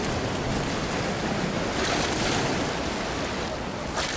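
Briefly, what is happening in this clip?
Ocean surf washing on the shore.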